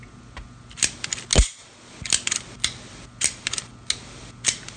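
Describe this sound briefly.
Taurus Model 80 .38 Special revolver's double-action mechanism worked by hand: sharp metallic clicks of the hammer and cylinder, coming irregularly, a few louder than the rest. The action is being checked for timing, which comes out good.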